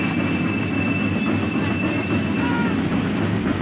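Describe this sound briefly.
Children's school drum band playing without a break, with dense, continuous drumming. Short high held notes sound over it at intervals.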